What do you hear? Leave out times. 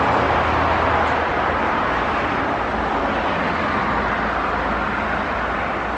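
Steady rushing of a shallow river running over riffles and stones below a footbridge.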